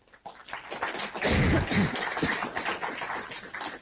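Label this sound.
applause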